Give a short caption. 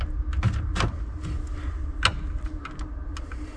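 Small irregular clicks and scrapes of a screwdriver and a copper wire being worked at a circuit breaker's terminal screw as the wire is seated and the screw tightened.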